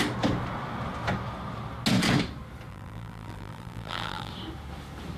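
A few short knocks and thumps, the loudest a double knock about one and a half seconds in, followed by a faint brief rustle-like sound a little past the middle.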